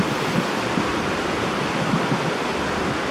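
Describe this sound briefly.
Steady rushing of wind, even and unbroken.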